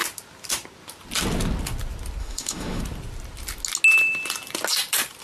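Clear plastic shrink wrap being cut and torn off a hard plastic bit case, crinkling and crackling, with a few sharp clicks before and after. A short steady beep sounds about two-thirds of the way through.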